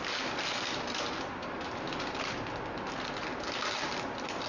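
Plastic biscuit wrapper crinkling and rustling as the packet is torn open and the biscuits are pulled out, with a few sharper crackles.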